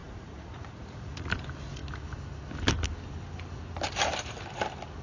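A few scattered light clicks and clinks of a small nut and bracket hardware being handled against a plastic fan shroud, the loudest about three seconds in, over a low steady hum.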